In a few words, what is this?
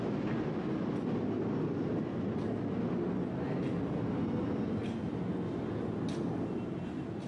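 traffic noise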